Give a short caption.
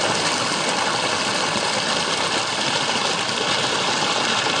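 Small spring-fed creek running and splashing over grass and low spills, a steady, even flow of water.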